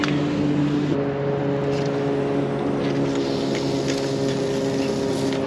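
Boat motor running as the boat moves across the water. Its note is steady and shifts slightly about half a second in.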